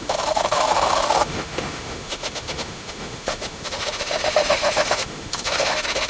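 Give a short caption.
Stick of charcoal scratching across drawing paper in several bouts of quick, faint strokes, with short pauses between them.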